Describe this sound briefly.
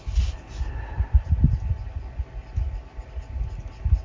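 Coloured pencil shading on paper: soft, irregular scratching strokes of the pencil lead rubbing back and forth.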